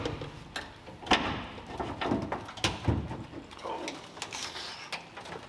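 Steel hood of a 1968 Ford F-100 being unlatched and lifted open: several sharp metal knocks and clunks with creaking and scraping as it swings up.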